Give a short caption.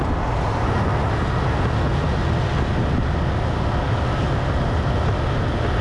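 Motorcycle riding steadily along a road: a continuous low rumble of engine and tyres with wind buffeting the microphone.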